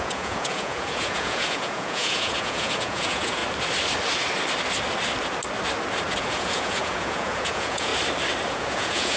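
Green wooden sticks of a hand-made clamp, bound with jute twine, rubbing and clicking against each other as they are worked by hand, with a sharp click about five seconds in. A steady rush of wind on the microphone lies underneath.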